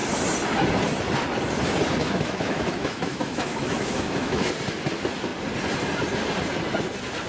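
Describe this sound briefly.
Freight train of railway tank wagons rolling past close by: a steady rumble of wheels with clickety-clack over the rail joints.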